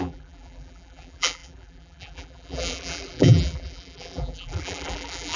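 Kitchen handling sounds: two light clicks, then a single loud knock about three and a half seconds in, as of a dish or object set down hard on the counter, followed by soft rustling near the end.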